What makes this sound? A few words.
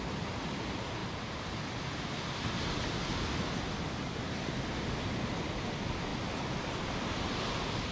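ocean waves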